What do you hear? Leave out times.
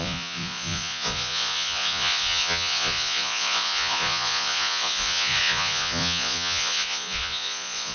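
Hot oil sizzling steadily in a stainless steel wok as garlic, chili and cicadas deep-fry, while a metal ladle stirs them, with a few soft knocks against the pan.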